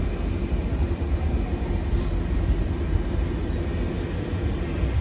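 Ouigo double-deck high-speed train (Alstom Euroduplex) rolling slowly past: a steady low rumble of wheels and running gear with a faint steady hum over it, and a heavier thump near the end.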